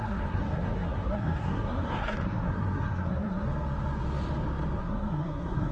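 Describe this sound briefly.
Motorcycle engine running at a steady cruising speed while riding, over a heavy low rumble of wind on the action camera's microphone.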